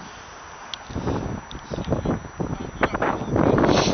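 Wind buffeting the microphone: irregular low rumbling gusts that start about a second in and grow louder toward the end.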